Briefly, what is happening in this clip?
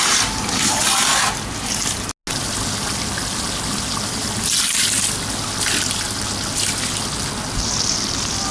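Chicken pieces splashing into a large aluminium pot of spiced liquid.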